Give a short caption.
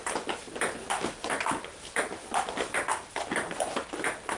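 Table tennis rally.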